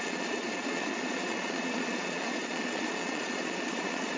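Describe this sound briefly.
Helicopter cabin noise in steady cruise flight: a constant rush with a few steady high-pitched whines on top, unchanging throughout.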